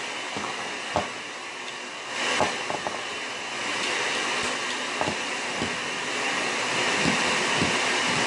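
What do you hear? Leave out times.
A steady, loud whooshing hiss, with scattered sharp clicks and clacks and a couple of louder knocks as die-cast toy cars are handled, knocked together and bumped against the tabletop and microphone.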